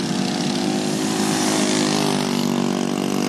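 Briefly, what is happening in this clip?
A pack of racing karts with stock Briggs & Stratton Animal single-cylinder four-stroke engines running at race speed on a dirt oval: a dense, steady engine noise.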